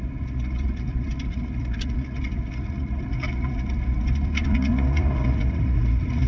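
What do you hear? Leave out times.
Mazda Miata's four-cylinder engine heard from inside the cabin at track pace, its pitch rising and falling as the driver accelerates hard and lifts.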